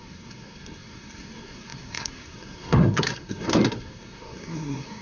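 A few sharp knocks and clatters from handling in a jon boat; the two loudest come less than a second apart about three seconds in.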